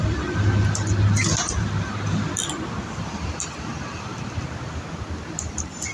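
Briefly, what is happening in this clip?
Metal transfer tool and needles of a chunky knitting machine clicking irregularly as stitches are hung back onto the needle bed by hand.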